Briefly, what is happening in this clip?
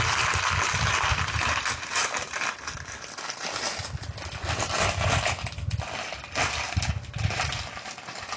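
Clear plastic bag of small building bricks crinkling as it is handled and worked open, with the loose plastic pieces inside clattering together in a dense run of small clicks.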